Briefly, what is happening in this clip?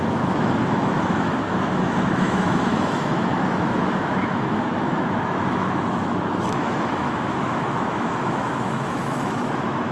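Steady drone of motorboat engines out on the water, low droning tones that shift now and then, over a continuous wash of noise.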